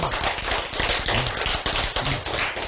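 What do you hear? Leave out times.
Clip-on microphone handled and rubbed by fingers at the collar: a dense, irregular run of rustling and tapping clicks, with a faint voice now and then beneath them.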